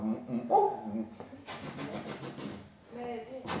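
A man's voice in brief, low utterances, with about a second of quickly pulsing hiss in the middle.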